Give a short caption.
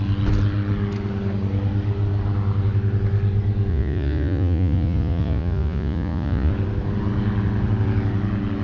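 An engine running steadily at low revs with an even, unchanging drone.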